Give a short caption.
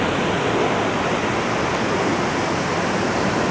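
Steady rush of falling water from Feather Falls, a tall waterfall plunging down a granite cliff, growing gradually louder.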